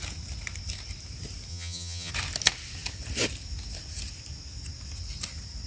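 Dry leaf litter and twigs crackling and rustling underfoot and under hand, scattered irregular crackles with a couple of sharper snaps, over a steady high insect drone.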